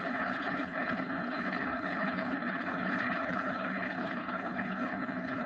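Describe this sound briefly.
Steady rush of road and wind noise from an unpowered downhill gravity kart rolling at speed on asphalt, holding an even level throughout.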